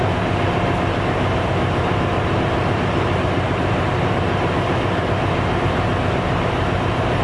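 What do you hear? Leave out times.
Steady, loud drone of a ship's engine room, with auxiliary machinery running and a steady whine through it. The main diesel engine itself is stopped for a crankcase inspection.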